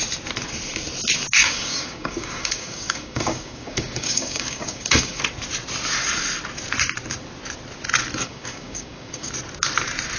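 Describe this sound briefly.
A sheet of paper being folded by hand into an origami airplane: soft rustling and scraping as creases are pressed flat, broken by scattered sharp taps and crinkles at irregular moments.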